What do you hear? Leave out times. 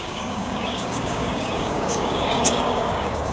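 Wild budgerigars chirping: scattered short, high calls.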